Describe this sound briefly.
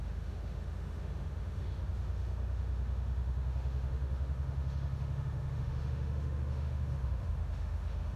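Engine and drivetrain of an Alexander Dennis Enviro400 MMC double-decker bus running steadily as it drives, heard from inside the cabin.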